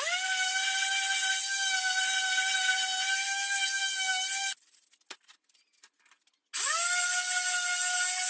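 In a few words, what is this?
power tool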